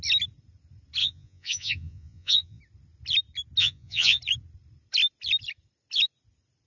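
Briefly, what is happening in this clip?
Javan mynas (jalak kebo) calling: short, sharp notes repeated in irregular bursts.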